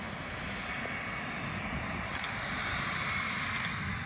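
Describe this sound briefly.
Embraer Phenom 300's twin turbofan engines at takeoff power as the jet lifts off and climbs away.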